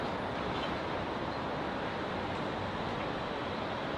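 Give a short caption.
Electric commuter train running on the rails: a steady rolling rumble with a few faint ticks.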